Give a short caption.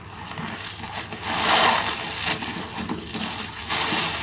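Soapy sponges being squeezed and kneaded by hand in a basin of thick suds.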